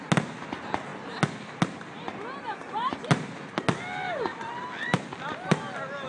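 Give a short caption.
Aerial fireworks display.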